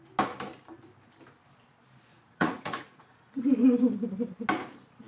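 A partly filled plastic water bottle being flipped and knocking down on a glass tabletop: a sharp knock about half a second in, a quick pair near the middle and one more near the end. Between the last two knocks comes a closed-mouth hum.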